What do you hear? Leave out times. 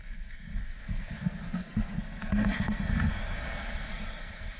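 Wind rumbling on the microphone over small waves washing onto a shingle beach.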